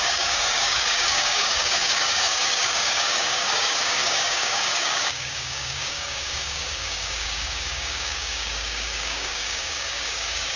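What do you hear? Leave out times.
Pumpkin flowers with diced potato and pointed gourd sizzling in oil in a kadai, a steady hiss.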